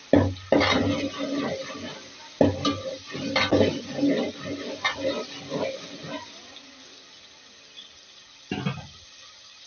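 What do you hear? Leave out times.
Garlic-ginger paste and cumin seeds sizzling in hot oil as they are sautéed, with a steady hiss. A metal slotted spoon scrapes and clinks against the metal pot in several spells of stirring.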